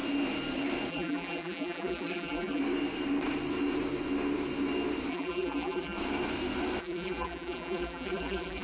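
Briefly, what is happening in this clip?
Continuous band sealer running: its conveyor and band drive motor and cooling fan make a steady hum with a slightly pulsing tone.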